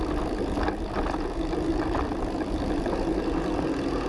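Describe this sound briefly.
Bicycle ridden on tarmac, heard through an action camera clamped to its frame: a steady rumble of tyres and drivetrain with frame vibration, and a few sharp knocks from bumps in the road.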